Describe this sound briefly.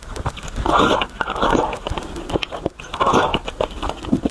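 Close-miked eating of bone marrow: continuous wet chewing, lip-smacking and sucking.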